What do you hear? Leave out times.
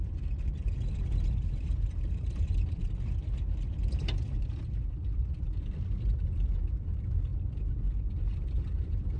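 Car driving on an unpaved dirt road, heard from inside the cabin: a steady low rumble of engine and tyres on the rough surface.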